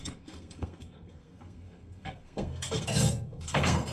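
Metal spanners clinking and clattering as a set of spanners is handled and laid out, with scattered small clicks and two louder clatters in the last second and a half.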